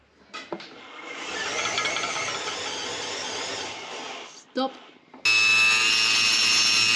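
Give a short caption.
Table saw with a woodcutting blade cutting aluminium angle.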